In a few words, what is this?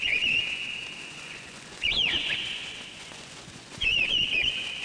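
bird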